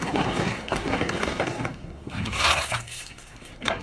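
Clattering and rustling from things being handled close to the microphone, with scattered sharp clinks and knocks.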